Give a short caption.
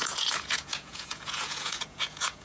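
Hands unwrapping and handling cosmetics packaging: crinkling and tearing of wrapping and a small cardboard box, mixed with sharp clicks and taps of a plastic compact case.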